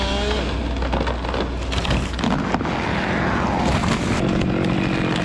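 Petrol chainsaw running hard while felling a tree, its pitch sliding down about two and a half seconds in, with a few sharp cracks.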